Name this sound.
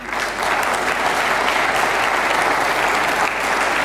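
applause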